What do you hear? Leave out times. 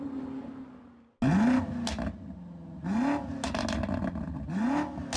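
BMW M5 Competition (F90) 4.4-litre twin-turbo V8 through a custom sport exhaust, free-revved while standing still in repeated quick blips. Each blip rises sharply and falls away, with pops and crackles as the revs drop.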